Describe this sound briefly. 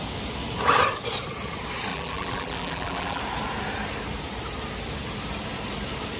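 Steady hiss of a fountain's falling water.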